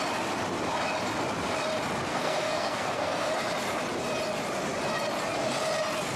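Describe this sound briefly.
Norfolk Southern double-stack intermodal freight train's well cars rolling past at speed: a loud, steady rumble and rattle of steel wheels on rail, with a steady ringing wheel squeal running through it.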